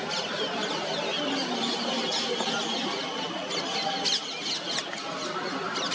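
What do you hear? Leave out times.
Birds chirping: quick, high, downward-sliding chirps in clusters over a steady outdoor background hiss.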